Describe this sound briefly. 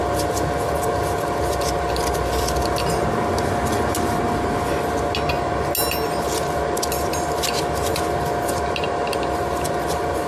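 Scattered small metallic clicks and taps of a hex key and Allen bolts being worked out of an electric scooter's brake rotor, over a steady background hum.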